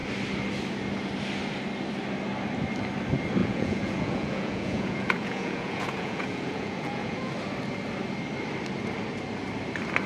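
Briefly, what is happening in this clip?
Steady outdoor background noise with an even low hum running throughout, broken by a few short, sharp clicks.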